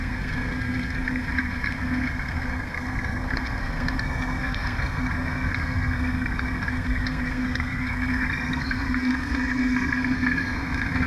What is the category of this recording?
Soundscapes > Nature